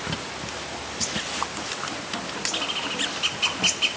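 A bird chirping rapidly from about three seconds in, a run of short high notes at roughly seven a second, over faint scattered taps and scrapes.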